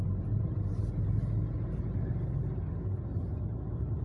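Steady low rumble of a manual-transmission car's engine and tyres, heard from inside the cabin while the car is driven along the road.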